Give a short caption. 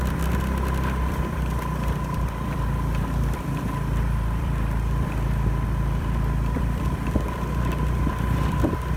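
Scooter engine running while riding, heard from the rider's own bike, with a steady high whine over it.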